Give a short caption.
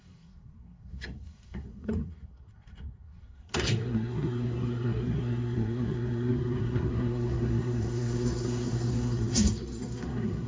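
Scattered clicks and knocks of parts being handled and clamped.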